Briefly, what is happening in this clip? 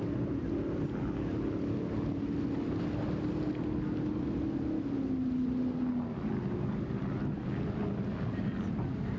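Racing powerboat engines running at high speed.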